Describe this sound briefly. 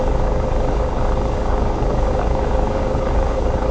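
Steady low hum of a car idling, heard from inside the cabin.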